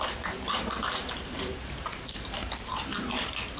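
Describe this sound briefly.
Close-miked chewing and wet mouth sounds of a person eating rice and egg curry by hand, with frequent sharp lip smacks and clicks.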